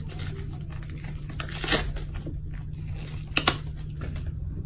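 A SIM card being pressed out of its plastic carrier card: faint crinkling and handling noise with a few sharp snaps, the loudest about two seconds in and a quick pair about three and a half seconds in.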